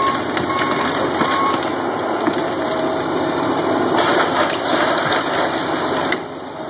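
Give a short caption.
CAT tracked excavator's diesel engine running steadily under load as it tears down a wood-frame house, with sharp cracks and crunches of splintering timber and debris now and then.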